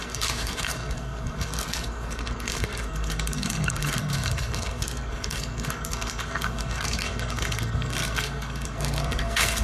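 Crinkling and clicking of a small plastic bag as a heater remote control is handled and unwrapped, with a sharper click near the end. A faint steady hum runs underneath.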